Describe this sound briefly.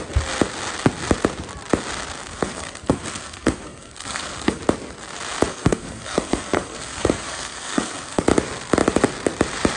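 Aerial fireworks display: shells bursting in quick succession, a dense run of sharp bangs with crackling between them.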